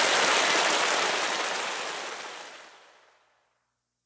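Audience applause at the close of a live-sound karaoke backing track: an even wash of clapping that holds steady, then fades out to silence about three seconds in.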